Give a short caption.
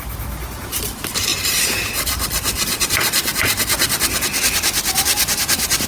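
Wax crayon being rubbed quickly back and forth over a paper plate to colour it in, faint, with brief pauses a few times.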